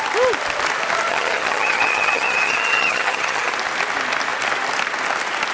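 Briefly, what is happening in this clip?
Large audience applauding.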